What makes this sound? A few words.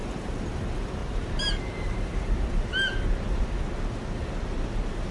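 surf and deer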